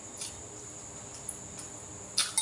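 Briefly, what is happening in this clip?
Chopsticks and a spoon clinking now and then against a rice bowl and dishes during a meal, a dozen or so sharp light taps at uneven intervals, over a steady faint high hiss.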